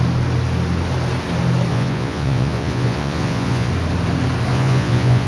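A steady low engine hum, typical of a motorboat on the bay, over an even wash of small waves and wind.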